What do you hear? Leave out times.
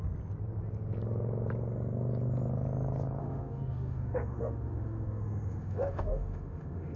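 Wind noise on the board-mounted camera's microphone.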